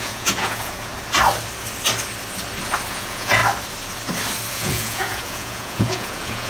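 Metal ladle knocking and scraping against a wok as stir-fried chop suey vegetables are tossed, with sharp clanks about once a second over a low steady hum.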